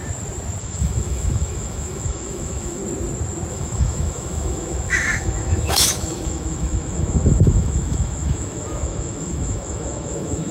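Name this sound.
golf club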